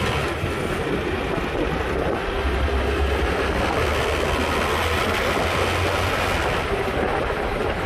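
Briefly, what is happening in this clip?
Small motorcycle engines running as the bikes ride along a road, with steady road and wind noise and no speech.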